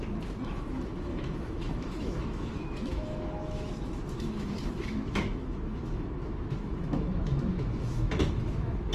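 Train running noise: a steady low rumble with a few short sharp clicks and knocks, the loudest near the end.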